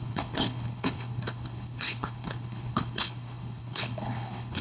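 Sharp, irregular plastic clicks and taps, about ten of them, from a trading card being handled and slid into a clear rigid plastic card holder.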